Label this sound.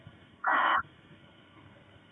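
barn owl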